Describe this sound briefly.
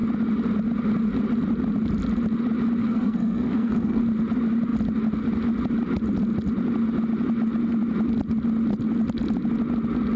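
Riding noise from a camera on a Giant Roam 2 hybrid bicycle, mostly wind and tyre rumble on pavement. A loud, steady low hum runs under it with no letting up.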